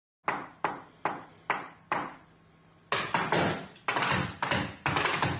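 Tap shoes striking a wooden stage floor: five single sharp taps at an even, unhurried pace, a short pause, then a fast, dense run of taps starting about two and a half seconds in.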